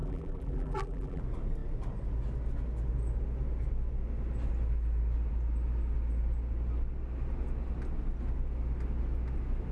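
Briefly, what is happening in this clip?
Hino 500 truck's diesel engine heard from inside the cab while driving, a steady low drone. Its pitch and level shift a few times as the truck changes speed or gear.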